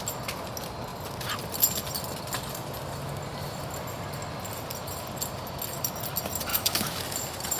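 Running footfalls on grass and dry leaves from a sprinting greyhound: a few short clusters of light thumps and crackly clicks over a steady hiss.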